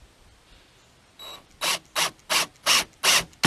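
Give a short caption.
Cordless drill driving a screw in short bursts.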